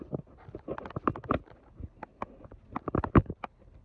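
Footsteps on concrete: uneven clusters of short knocks and scuffs.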